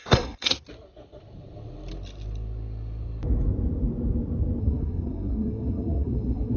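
Rear hatch of a Toyota Probox/Succeed van slammed shut with two sharp bangs, then a car running and driving, its steady engine and road noise growing louder about halfway through.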